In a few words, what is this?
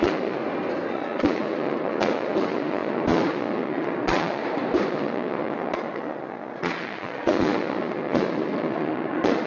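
explosions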